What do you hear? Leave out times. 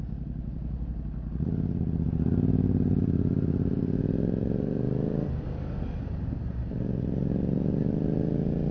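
Motorcycle engine running at low revs.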